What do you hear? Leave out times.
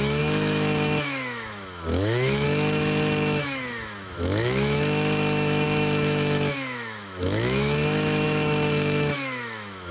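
Mitsubishi TL33 33 cc two-stroke brushcutter engine revved over and over, about a dozen times.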